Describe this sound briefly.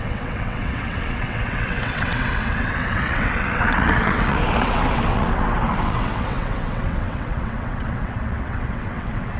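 A motor vehicle passing on the road.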